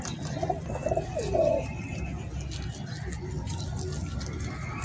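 Domestic pigeon cooing faintly, a few short coos about a second in, over a steady low hum.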